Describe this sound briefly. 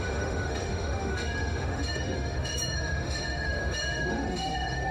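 A diesel locomotive idling close by, a steady deep engine rumble. After a cut, an approaching diesel locomotive sounds its multi-note air horn in the grade-crossing pattern.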